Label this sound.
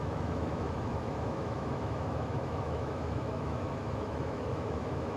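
rumble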